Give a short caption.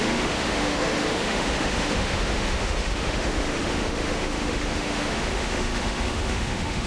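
A small boat's motor running at a steady speed.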